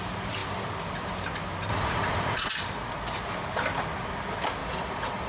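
Handling noise: a few light clicks and taps, the loudest about three seconds in, over a steady low hum.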